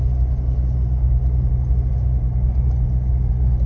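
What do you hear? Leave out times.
A truck driving slowly, heard from inside the cab as a steady low rumble.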